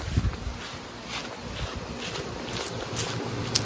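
Residential air-conditioning condenser units running with a low steady hum, mixed with wind rumbling on the microphone and a thump about half a second in.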